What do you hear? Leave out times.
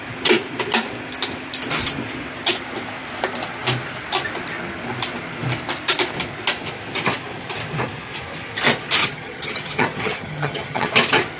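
Hamada 600 small offset press running: a steady mechanical hum with many irregular metallic clicks and clacks from its rollers and moving parts.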